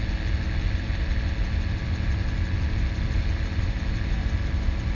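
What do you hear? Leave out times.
Gyroplane engine and pusher propeller running steadily in cruise flight: a constant drone with a steady engine tone.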